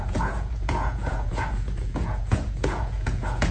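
Boxing gloves smacking into a partner's held-up gloves in a fast six-punch combination (jab, cross, uppercut, jab, cross, hook), several sharp knocks over about three seconds, with puffs of breath between them.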